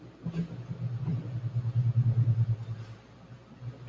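A low, fluttering rumble that builds to its loudest a little past the middle and dies away shortly before the end.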